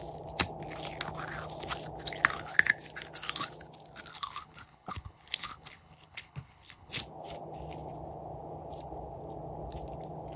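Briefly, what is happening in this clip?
Glossy gold slime being squeezed, stretched and kneaded by hand, making sticky clicks, pops and crackles. These come in clusters, with quieter stretches between them.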